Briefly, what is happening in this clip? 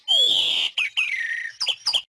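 White-rumped shama singing loudly.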